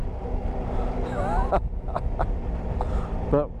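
Yamaha Tracer 9 GT's three-cylinder engine running steadily under way, heard from a helmet camera along with road and wind noise.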